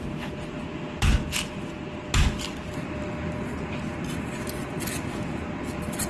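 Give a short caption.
A large knife chopping the husk off a tender green coconut on a plastic cutting board.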